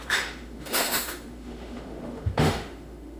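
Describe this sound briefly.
Kitchen dishes and utensils clattering: a string of short clinks and knocks, the loudest.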